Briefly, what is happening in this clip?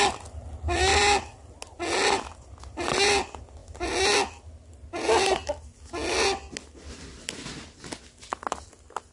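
An animal calling over and over.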